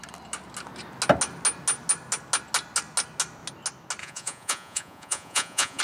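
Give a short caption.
Hammer tapping a steel punch held against a rusted-in rear wheel bearing, trying to drive it out of its housing.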